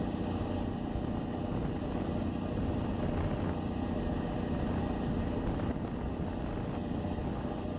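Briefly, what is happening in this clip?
A boat's engine running steadily under way, a constant drone with several even tones, over the rushing of water churned up in its wake.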